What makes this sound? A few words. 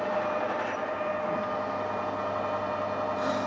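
lathe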